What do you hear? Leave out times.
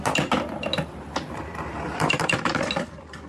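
Marbles rolling through a clear plastic tube of a marble run.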